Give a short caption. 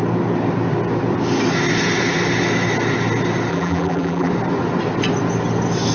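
Running sound inside a Kotoden 1300 series electric car (ex-Keikyu old 1000 series, resistance-controlled, with DC series-wound traction motors).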